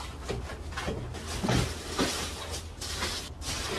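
Knocks and clicks of a 3D printer's metal gantry frame being handled and set onto its base, with one sharp knock about one and a half seconds in.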